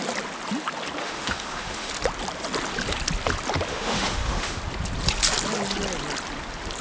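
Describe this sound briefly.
River current flowing steadily, with occasional sharp splashes from kayak paddles in the water.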